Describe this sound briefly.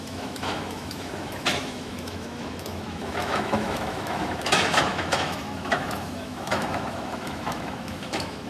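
A crawler excavator's diesel engine runs with a steady low drone while it loads a dump truck.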